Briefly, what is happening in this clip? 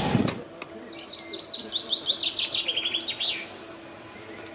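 A songbird sings a quick run of descending high notes ending in a flourish.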